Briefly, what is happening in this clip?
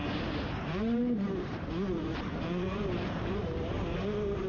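A motorcycle engine ridden hard on a track.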